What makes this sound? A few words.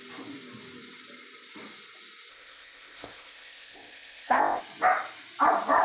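dog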